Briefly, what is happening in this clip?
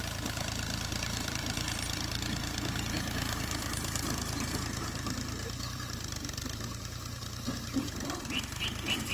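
Al-Ghazi farm tractor's diesel engine running steadily under load as it pulls a seed drill, growing louder as the tractor comes closer.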